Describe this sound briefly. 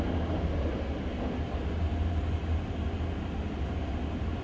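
Running sound inside a Hankyu 6300 series electric train car travelling at speed.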